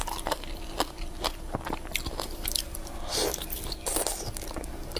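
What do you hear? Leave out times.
Close-miked eating: biting, crunching and chewing braised duck collarbones, gnawing the meat off the bones, with many short wet clicks from lips and teeth. A faint steady hum runs underneath.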